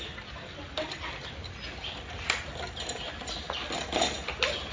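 Small plastic tricycle rolling over a concrete floor, its wheels and frame rattling with irregular clicks and knocks.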